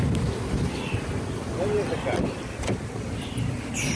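A 2012 Chrysler 300's door being opened: a light click near the start, then two sharp clicks about half a second apart past the middle, over low rumbling handling noise.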